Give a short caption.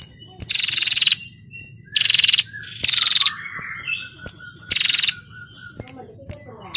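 Female prenjak giving its rapid, buzzy 'ngetir' calls.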